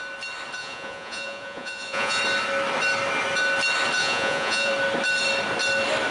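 Steam-hauled passenger train rolling slowly past, with a regular metallic clicking about twice a second and a steady squeal from the wheels. It gets much louder about two seconds in.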